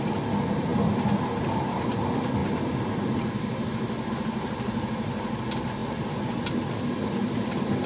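Steady low engine and road rumble heard from inside a coach bus's passenger cabin, with a few faint ticks.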